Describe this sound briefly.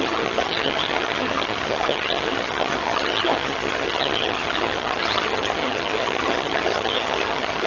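Steady sound of running water, like a babbling stream, with frequent small high chirps or drips.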